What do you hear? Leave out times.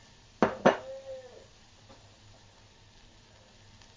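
Vegetables frying in hot oil in a pot, grated carrot among them: a steady sizzle with the scrapes and clicks of stirring.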